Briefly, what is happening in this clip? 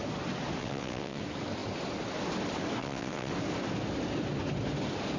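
Sea waves washing and breaking against boulders, a steady surging rush of surf, with wind buffeting the microphone.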